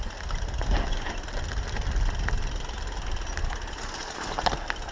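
Mountain bike rolling down a rocky dirt trail: tyre noise with many small clicks and rattles over the bumps, and a low wind rumble on the microphone, heaviest in the first two seconds or so.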